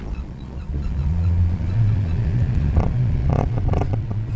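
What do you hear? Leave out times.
Ride noise inside a moving road vehicle: engine and road rumble.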